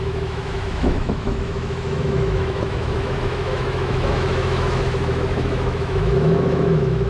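A 4WD vehicle's engine running as it wades through a rocky river, with rushing, splashing water around it. There is a thump about a second in, and the revs briefly rise and fall near the end.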